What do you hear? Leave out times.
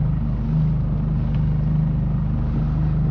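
A boat's motor running at a steady speed, a constant low drone with no change in pitch.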